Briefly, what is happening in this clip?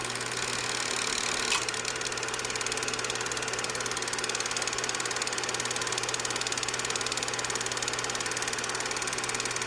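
Cine film projector running.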